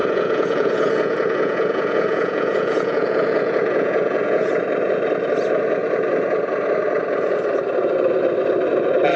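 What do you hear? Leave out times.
Radio-controlled model trucks and construction machines running steadily.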